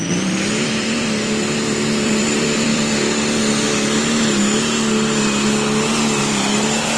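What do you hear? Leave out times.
John Deere light limited pulling tractor's diesel engine under full power on a pull.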